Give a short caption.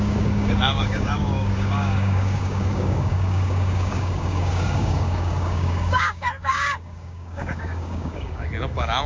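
Volkswagen Golf GTI engine heard from inside the cabin at highway speed: a steady drone with wind and road noise.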